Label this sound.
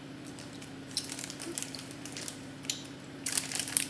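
plastic bag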